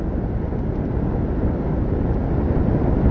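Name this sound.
rocket engine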